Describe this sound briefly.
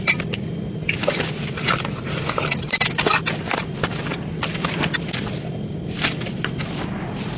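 A spoon clinking, tapping and scraping against a stainless steel bowl and a glass bowl as ingredients are mixed by hand: irregular sharp clicks with soft scraping between, over a faint steady hum.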